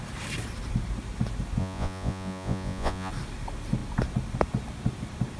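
High-speed CNC router spindle turned slowly by hand at the collet, giving a run of soft knocks and sharper clicks, several a second. This knock is one the owner suspects comes from loose bearing preload or bearings on the way out.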